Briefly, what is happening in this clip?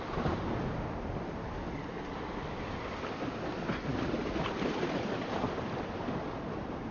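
Surf washing along the shore with wind buffeting the microphone, a steady rushing noise throughout.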